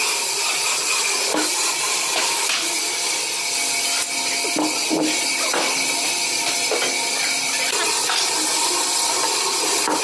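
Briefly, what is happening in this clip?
Thickness planer running with a steady whine as a pine block feeds through.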